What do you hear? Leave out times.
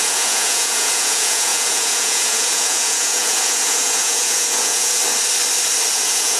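Longevity ForceCut 62i plasma cutter cutting through 1-inch steel plate.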